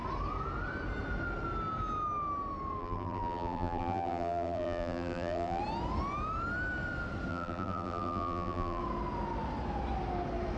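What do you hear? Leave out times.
Emergency siren of a British Army DAF LF bomb-disposal truck sounding a slow wail.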